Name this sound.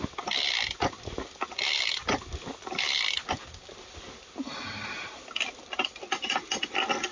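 ratchet wrench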